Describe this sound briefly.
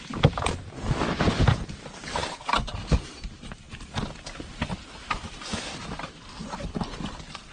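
Handling noise from an action camera being snatched up and carried by hand.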